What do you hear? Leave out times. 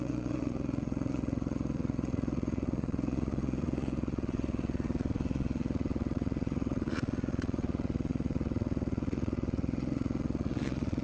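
Dirt bike engine running as the bike is ridden.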